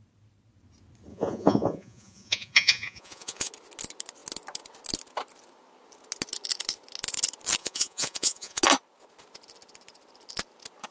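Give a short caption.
Metal hand tools clicking and scraping on the studs and nuts of a small electric contactor: a ring spanner working a contact-pin nut while a mole grip holds the stud.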